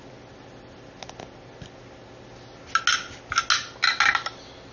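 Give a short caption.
Sharp, ringing metallic clinks in two short clusters, a soldering iron knocking against its metal stand and brass tip cleaner as it is wiped and set down.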